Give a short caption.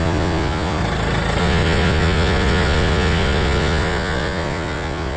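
2011 Kia Sportage 4WD engine idling steadily, heard close up from inside the open engine bay.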